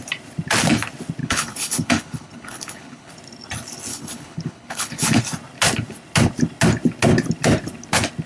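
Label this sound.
blending board brush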